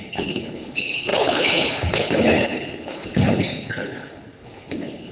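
Doubles squash rally: the ball cracked off racquets and smacked against the walls about once a second, each hit ringing in the enclosed court, with short shoe squeaks on the hardwood floor between strokes.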